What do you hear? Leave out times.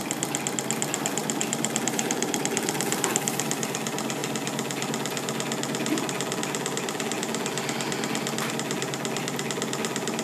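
Small Manfred-design Stirling engine built from bar stock, running steadily on heat from a methylated-spirit burner: a rapid, even mechanical clatter.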